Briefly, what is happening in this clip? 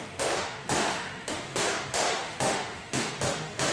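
Boxing gloves punching focus mitts.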